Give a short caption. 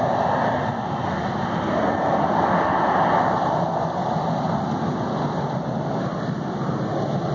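Jet aircraft climbing away just after take-off.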